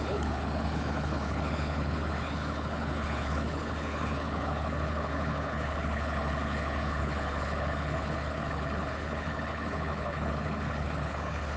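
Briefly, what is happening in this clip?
Diesel engine of a Samsung wheeled excavator running steadily as the machine works.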